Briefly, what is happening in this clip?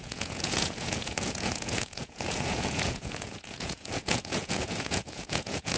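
A black cotton swab poking and scratching into white foam pieces placed over a pair of microphones, giving dense, close-up crackling scratches.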